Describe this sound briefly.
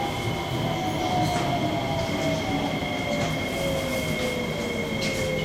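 Cabin sound of a Kawasaki-CRRC Sifang C151C train braking into a station. The IGBT-VVVF traction equipment whines in several tones that fall slowly in pitch as the train slows, over a steady rumble of wheels on rail, with two steady high tones held above.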